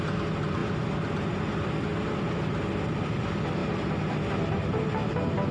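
Steady low rumble of a ship's engine heard from on board, with a constant noisy hiss over it.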